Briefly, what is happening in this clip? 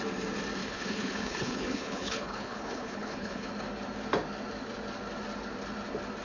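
Bandsaw running steadily.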